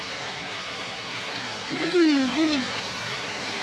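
Steady rush of running water from a stream or water spouts. About one and a half seconds in, a short voice-like call dips and rises in pitch for about a second.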